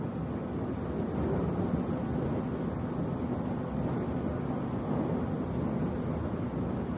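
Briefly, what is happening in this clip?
Steady running rumble of an 811-series electric train, heard inside the passenger car, with a faint low hum.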